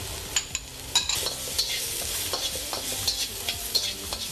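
Stir-frying in a hot steel wok: a metal spatula scraping and turning the food over a steady sizzle, with repeated sharp scrapes and clicks of metal on the pan.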